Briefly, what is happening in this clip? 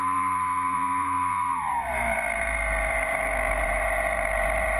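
The Twinstar's twin brushless electric motors and propellers whine from on board the plane.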